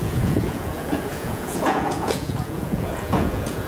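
GWR Castle class steam locomotive 5043 standing close by, giving a steady noisy rumble, with a few short knocks about two seconds and three and a half seconds in.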